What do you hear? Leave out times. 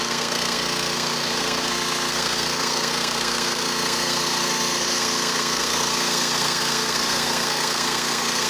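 Pressure washer running steadily while its spray wand blasts a concrete wall: a steady engine drone with a fast low pulsing under the hiss of the water jet.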